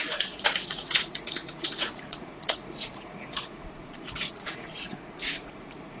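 Cellophane wrapper of a pack of trading cards crinkling in the hands, then cards sliding and flicking against each other: a run of faint, irregular crinkles and clicks, loudest at the start.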